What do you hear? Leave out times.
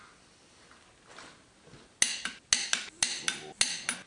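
Torque wrench ratcheting head-stud nuts down on a diesel cylinder head.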